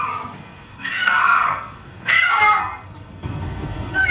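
Domestic cat meowing: four long, drawn-out yowls, one after another.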